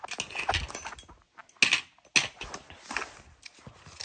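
Small metal grooming tools and a pen being picked up and dropped into a fabric zip pouch: irregular sharp clicks and taps with light rustling, the sharpest two about two seconds in.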